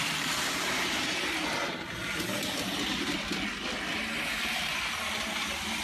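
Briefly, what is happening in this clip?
Märklin model trains running on the layout's track: a steady whirring rattle of motors and wheels.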